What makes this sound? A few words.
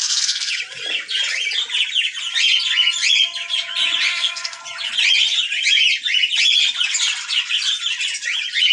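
lovebird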